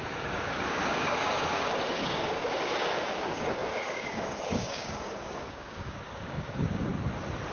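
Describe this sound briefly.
SBB regional electric train passing close by at speed.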